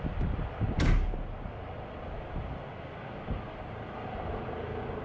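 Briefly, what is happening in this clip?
Helicopter coming in to land: a steady low rumble with irregular low thumps.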